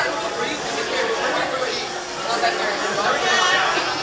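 Chatter of several people talking at once among the riders seated on a roller coaster train waiting in the station. No single voice stands out.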